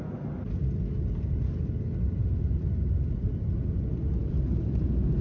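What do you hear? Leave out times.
Airliner cabin noise: a steady drone of engines and rushing air with faint humming tones.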